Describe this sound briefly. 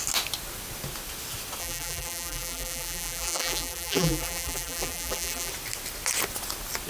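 Mostly near silence, broken by scattered faint clicks and crackles of hands peeling and pressing small self-adhesive foam pads onto a cassette recorder's circuit board.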